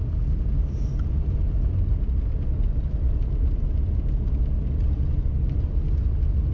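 Steady low rumble of a vehicle driving on a snow-covered road, heard from inside the cab: engine and tyre noise.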